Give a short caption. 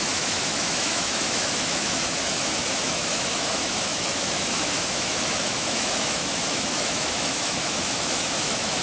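Øvstebrufossen waterfall and the river below it rushing, a steady dense noise of falling and churning water.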